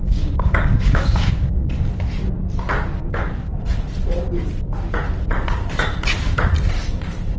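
Table tennis ball in a fast rally, clicking off the bats and bouncing on the table several times a second, over a steady low rumble.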